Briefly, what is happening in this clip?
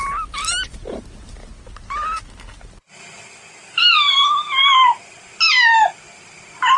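Kittens mewing over and over.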